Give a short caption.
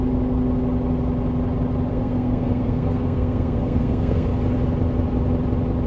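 SOR NB12 city bus with an Iveco Tector diesel engine and ZF 6AP1200B automatic gearbox, heard from inside the passenger cabin while driving.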